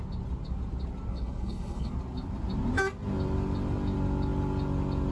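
Intercity bus engine and road noise heard inside the cabin. The engine climbs in pitch, then a short horn toot sounds about two and a half seconds in, and the engine settles to a steadier, higher hum. A faint light ticking repeats about three times a second.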